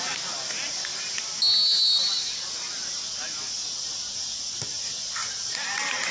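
A single short, high sports whistle blast, about half a second long, a little over one and a half seconds in, over faint voices from the field.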